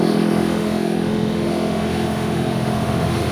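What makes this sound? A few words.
road traffic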